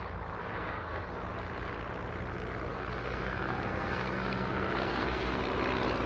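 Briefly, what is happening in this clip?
A First World War biplane fighter's piston engine and propeller droning steadily through a display pass.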